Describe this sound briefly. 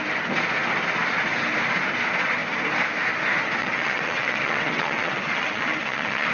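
Powerscreen mobile tracked crushing plant running and crushing demolition rubble: a loud, steady mechanical din, thick with the fast rattle of broken stone passing through the crusher and onto the conveyors.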